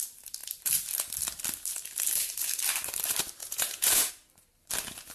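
Foil wrapper of a hockey card pack crinkling and tearing open as it is handled, in a run of crackles with the loudest rip just after three and a half seconds in.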